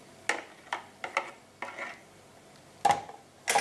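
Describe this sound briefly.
A metal utensil scraping thick pâté out of a plastic food-processor bowl into a ceramic dish: irregular clinks and scrapes against the bowl.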